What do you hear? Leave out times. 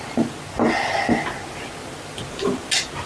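A quiet start, a couple of knocks.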